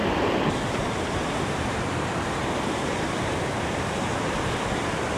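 Steady rushing of a snowmelt stream cascading over rocks.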